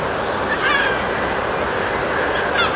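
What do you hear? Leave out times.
Park ambience.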